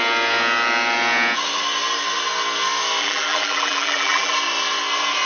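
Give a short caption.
Woodshop power tools, including a benchtop thickness planer, running and cutting boards.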